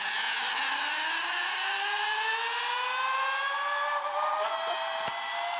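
Zipline trolley pulleys running along the steel cable as a rider speeds away: a loud whine that rises steadily in pitch as the rider picks up speed. A brief knock near the end.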